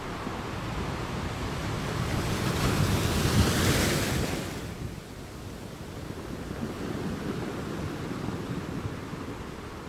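Rushing noise that swells to a peak about three and a half seconds in and then dies back to a lower, steady hiss.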